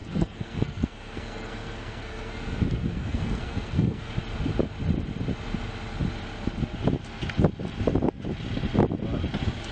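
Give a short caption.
International DT466E inline-six diesel of a 2000 International 4900 truck running steadily, with irregular knocks and bumps throughout.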